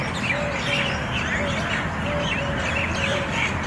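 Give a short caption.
Many birds chirping and singing.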